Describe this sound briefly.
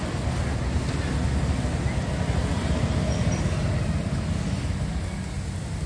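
Street noise: a low rumble of road traffic.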